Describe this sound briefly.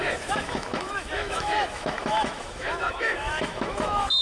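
An amateur football match heard from the sideline: players' shouts and calls across the pitch, with the sharp knocks of the ball being kicked now and then.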